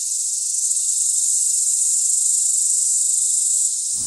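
A steady, high-pitched chorus of insects chirring, unbroken throughout.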